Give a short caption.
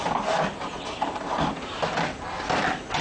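Long vinyl siding panel being handled and fitted by hand: irregular plastic rattles, knocks and clicks as it flexes and is pushed into place against the wall.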